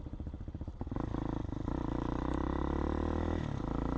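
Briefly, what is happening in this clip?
Hawk DLX dual-sport motorcycle's single-cylinder four-stroke engine running under way and running well, its note rising and falling with the throttle.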